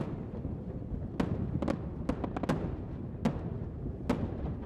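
Fireworks shells bursting in a rapid, irregular run of about nine sharp bangs, several close together near the middle, over a continuous low rumble.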